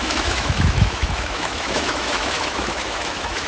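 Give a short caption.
Small waves washing and breaking on a rocky shore, rising and falling in slow swells, with wind rumbling on the microphone.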